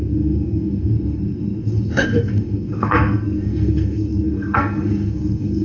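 Three short clinks of dishware, about two, three and four and a half seconds in, the middle one loudest, as hands knead moistened rice and rice flour into a dough in a ceramic bowl. A steady low hum runs underneath.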